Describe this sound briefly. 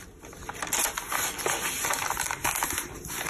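Paper pages of a handmade junk journal being turned and handled.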